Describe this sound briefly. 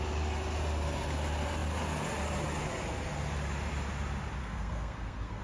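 A road vehicle passing by.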